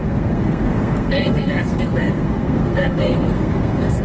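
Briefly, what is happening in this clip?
Steady road and engine noise inside a moving car's cabin, with a woman's voice talking over it now and then.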